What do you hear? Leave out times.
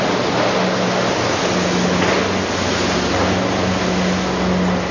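Rough, churning inlet water and surf, with the drone of boat engines running through the chop.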